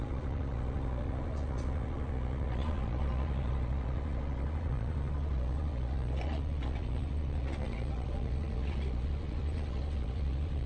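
A large engine idling with a steady, deep drone that shifts slightly in pitch about two and a half seconds in. A few faint knocks sound now and then.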